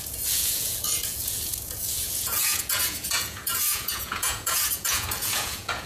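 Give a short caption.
Abalone sautéing on a teppanyaki griddle: steady sizzling, broken by many sharp clicks and scrapes of metal utensils against the hot plate.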